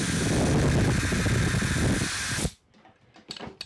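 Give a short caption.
Compressed air from a shop airline blowing through a connecting rod's oil feed passage to the gudgeon pin, clearing oil out of it: a few short blasts.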